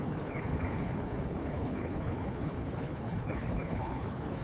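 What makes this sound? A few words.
street ambience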